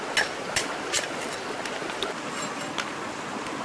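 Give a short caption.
Stream water running.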